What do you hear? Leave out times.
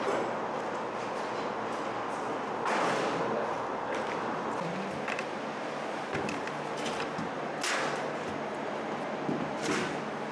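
Scattered knocks and bangs of a metal cabinet being carried up wooden stairs, over a steady background hum.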